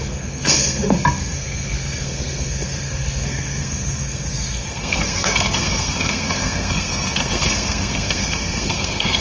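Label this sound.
machine hum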